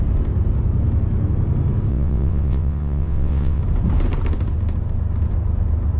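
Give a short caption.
Steady low engine and road rumble heard from inside a moving city bus.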